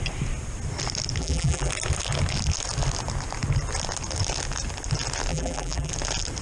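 Plastic lolly wrapper crinkling and rustling close to the helmet microphone in irregular crackly spells, over soft low thumps.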